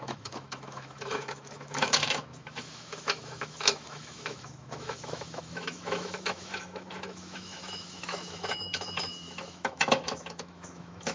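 Heavy steel roller chain clinking and rattling as it is handled and fitted into the tandem drive housing of a Komatsu GD511-A motor grader: irregular metal clicks and clanks, over a faint steady hum.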